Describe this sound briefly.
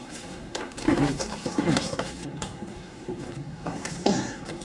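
Wire whisk stirring dry flour mix in a stainless steel bowl: irregular clinks and taps of metal on metal.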